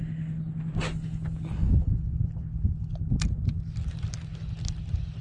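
A small boat engine running steadily at low speed, a constant hum, with a few light clicks and knocks over it.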